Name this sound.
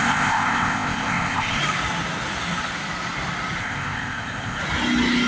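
traffic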